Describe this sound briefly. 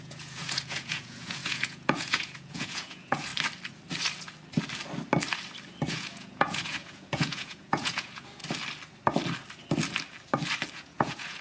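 Wooden pestle pounding chilies, garlic and shallots with salt in a stone mortar, grinding them into a chili paste.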